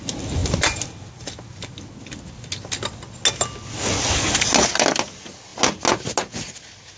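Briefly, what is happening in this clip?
Scattered sharp metallic clicks and clinks of hand tools and metal engine parts being handled while a pulley is refitted.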